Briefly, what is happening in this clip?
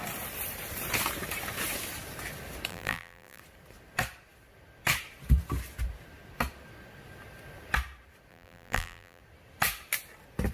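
Irregular sharp clicks and snaps, well over a dozen, with no steady rhythm.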